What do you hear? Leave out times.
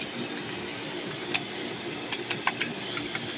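A few faint, irregular light clicks and ticks over a low steady hum.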